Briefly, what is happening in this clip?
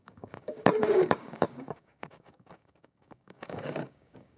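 Irregular bursts of clicks, knocks and crackling rustles from objects being handled, with a rattan chair moved close by and the phone handled.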